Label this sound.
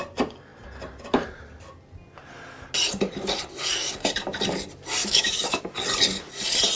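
hand plane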